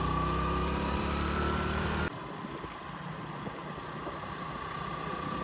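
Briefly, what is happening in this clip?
Motorcycle engine running under way.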